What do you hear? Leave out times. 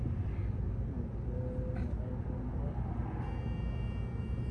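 Inside the upper deck of a London double-decker bus standing still: a steady low engine rumble.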